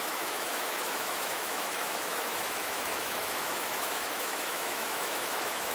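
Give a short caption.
Small, shallow river flowing steadily over stones, a constant babbling of rippling water.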